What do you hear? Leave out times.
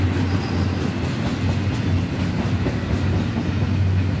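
Florida East Coast Railway double-stack intermodal freight cars rolling past close by: a steady heavy low rumble of steel wheels on the rails.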